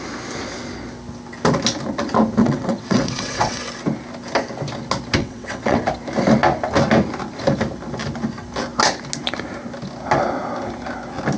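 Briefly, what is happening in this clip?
Hands handling sealed lead-acid batteries in a metal UPS battery cartridge: irregular clicks, knocks and scrapes as batteries are shifted in the tray and wire connectors are worked on and off their terminals.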